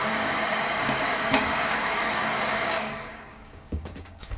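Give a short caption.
Welder running on the ATV's steering-column joint.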